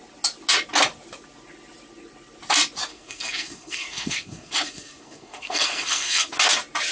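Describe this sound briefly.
Cotton fabric rustling and being smoothed and shifted on a table, with scattered sharp clicks and knocks between quiet gaps.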